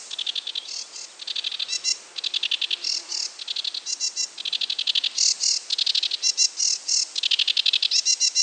Birds in the tundra, White Sea, Russia - Birds in the tundra
Birds in the tundra.
Птицы в тундре